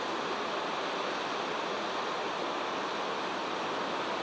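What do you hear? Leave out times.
Steady rushing hiss of distant ocean surf, constant in level throughout.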